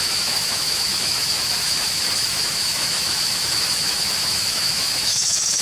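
Forest insects: a steady, high-pitched drone, with a louder, pulsing buzz of about half a second near the end.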